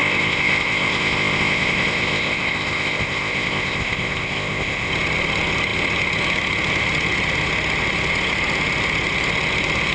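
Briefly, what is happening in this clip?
Steady drone of a trainer aircraft's nine-cylinder radial engine and propeller in cruise, with air rushing over the canopy, heard from inside the cockpit.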